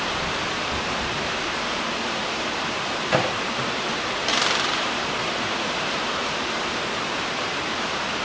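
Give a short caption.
Cordless impact wrench run in three short bursts.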